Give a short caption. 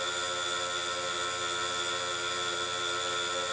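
Rose engine drilling frame's motor-driven cutter running at a steady whine with several fixed tones while it cuts a thread into a white plastic workpiece.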